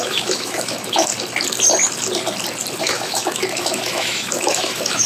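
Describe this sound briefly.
Small birds chirping and chattering at a garden seed feeder.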